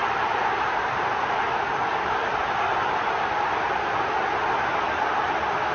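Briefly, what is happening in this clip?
A large football stadium crowd cheering in a steady, unbroken wall of noise, the home fans celebrating a goal just scored.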